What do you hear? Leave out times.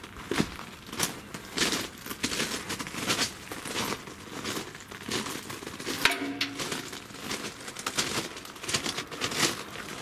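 Footsteps crunching on gravel track ballast and dry grass at a walking pace, an irregular series of crackly crunches.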